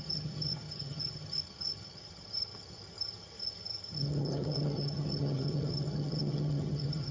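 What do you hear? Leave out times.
Crickets chirping in a steady, rapid pulse in the background.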